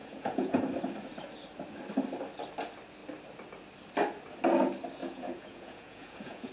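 Soft irregular taps and rustles of floured pork cutlets being pressed and turned in flour on a plate, over a faint steady sizzle of cutlets frying in oil.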